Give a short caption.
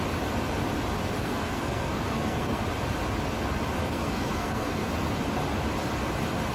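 Electric arc welding on a steel tank lid.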